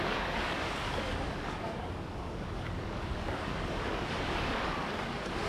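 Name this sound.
ocean waves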